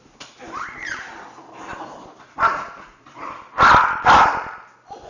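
Large dog barking in several short barks, the two loudest coming close together about four seconds in.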